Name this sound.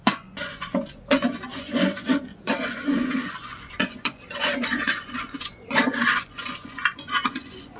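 spatula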